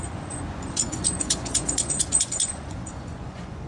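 A dog's metal collar tag jingling in a quick run of about a dozen clinks lasting under two seconds, over a steady low outdoor rumble.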